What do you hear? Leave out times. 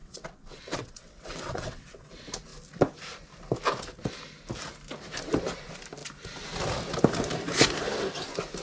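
Tubeless mountain-bike tyre being fitted and pumped up to seat it on the rim: irregular clicks and knocks with bursts of rushing, breath-like air.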